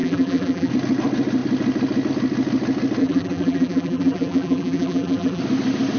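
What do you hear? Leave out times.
4-litre Lexus V8 with MegaSquirt fuel injection, just started and running on the hose in a boat out of the water.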